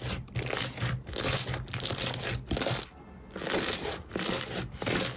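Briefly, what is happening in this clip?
Slime being squished, pressed and folded by hand, making rapid sticky clicks and pops.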